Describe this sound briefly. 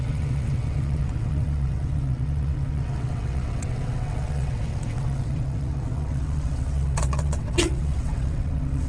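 1995 Subaru Sambar kei truck's 658 cc four-cylinder engine idling steadily.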